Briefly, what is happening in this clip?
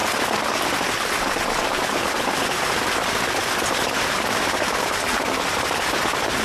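Very heavy rain coming down: a dense, steady hiss of countless drops.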